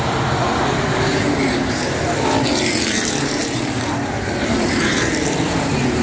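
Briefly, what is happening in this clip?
A field of dirt-track stock cars racing, many engines running hard together, their pitch rising and falling as cars pass.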